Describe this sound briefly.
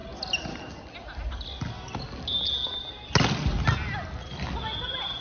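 Volleyball rally in a gymnasium: the ball is hit several times with sharp smacks.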